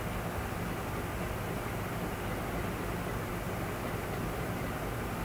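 A steady, unchanging low drone of background noise with a low hum in it.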